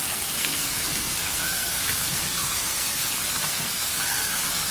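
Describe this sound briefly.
Steady rain-like hiss, with a few faint short chirps over it.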